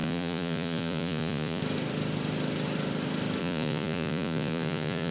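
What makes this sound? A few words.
engine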